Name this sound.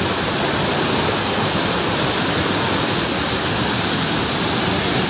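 waterfall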